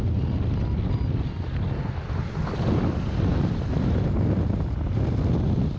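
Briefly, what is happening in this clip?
Wind buffeting the microphone of a camera mounted on a hang glider in flight: a loud, steady low rumble of rushing air.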